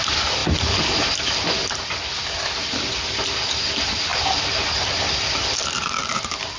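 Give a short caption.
Fish frying in hot oil.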